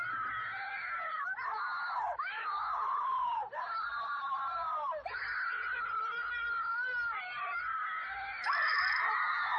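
High-pitched screaming voice, wavering up and down in pitch with a few short breaks, getting louder about eight seconds in.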